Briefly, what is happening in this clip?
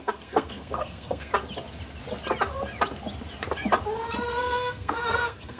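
Domestic hens clucking in a farmyard, a busy run of short calls.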